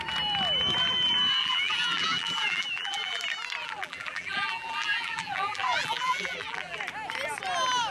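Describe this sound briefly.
Many voices of field hockey players and sideline spectators shouting and calling across the pitch, overlapping throughout.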